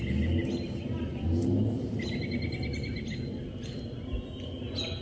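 Outdoor dusk ambience: high chirping calls and a quick, evenly pulsed trill from small wildlife, over a low rumbling background.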